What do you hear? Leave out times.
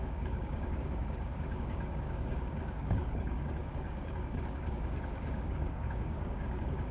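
Old car's engine idling steadily, picked up close by a camera mounted on its hood.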